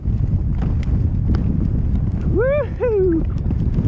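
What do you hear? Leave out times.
Heavy wind buffeting an action camera's microphone during a fast ski run, with skis scraping over packed snow.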